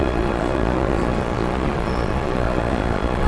Flushing Meadows Corona Park, Queens, NY, USA - Panorama Of The City Of New York 1
Standing under the flight path of a model plane landing and taking off from a model LaGuardia Airport in the Panorama of The City of New York Exhibit in The Queens Museum
4 March 2017, 14:45